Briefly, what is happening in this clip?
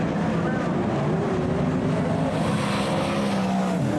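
Engines of several winged Modified speedway race cars running hard in a pack, the pitch rising and falling again and again as the cars accelerate down the straights and lift into the turns.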